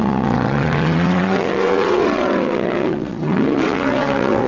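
Formula Offroad hill-climb car's engine revving hard at full throttle up a steep sand bank. Its pitch climbs about one and a half seconds in, drops sharply for a moment about three seconds in, then rises again.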